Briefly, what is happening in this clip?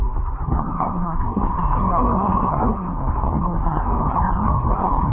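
Muffled rushing and sloshing of water under a moving boat's hull, heard underwater through a camera's waterproof housing, with a few faint knocks.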